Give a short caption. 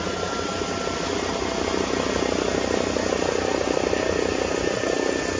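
Helicopter flying, a loud steady rotor and turbine noise.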